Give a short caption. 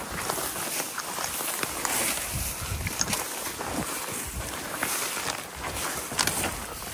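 Walking through dense brush: boots tramping through dry low shrubs while spruce branches scrape and swish against clothing and the camera, with irregular twig crackles throughout.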